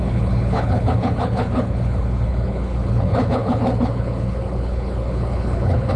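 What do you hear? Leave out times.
Diesel engine of a single-drum road roller running steadily as it rolls across grass turf.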